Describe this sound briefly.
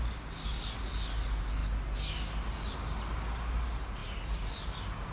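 Small birds chirping.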